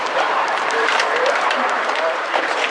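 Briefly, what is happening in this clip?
Background talk of people milling about, with a few sharp knocks.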